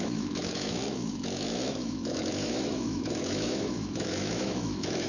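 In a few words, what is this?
car engine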